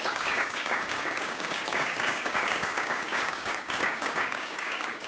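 Audience applauding: dense hand clapping from a roomful of people, thinning out near the end.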